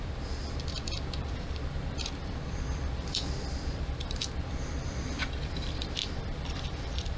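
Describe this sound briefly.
Light, scattered metal clicks as tweezers pick up small lock pins and set them into an American Lock 1100 series padlock cylinder during repinning.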